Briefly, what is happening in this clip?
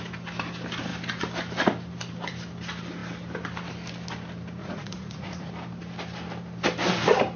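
Cardboard packaging being handled: the inner molded-pulp tray sliding out of its cardboard box.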